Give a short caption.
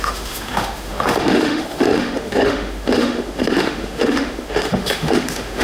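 Close-up crunching as chunks of sugar-coated purple crystal candy are bitten and chewed.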